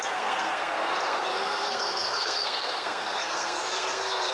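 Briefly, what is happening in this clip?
Several songbirds singing in a dawn chorus: high rapid trills and clear whistled phrases, with short low hooting notes, over a steady background hiss.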